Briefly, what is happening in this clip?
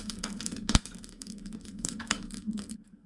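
Small wood fire crackling and popping in a Newport solid-fuel cabin heater with its door open, the kindling freshly lit. The pops come thick and irregular.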